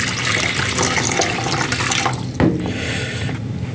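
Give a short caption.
Water poured off a plastic container of soaked instant ramen noodles, splashing steadily into a stainless steel sink as the noodles are drained.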